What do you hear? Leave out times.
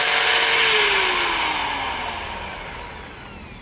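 Corded electric drill boring into a concrete wall in two runs.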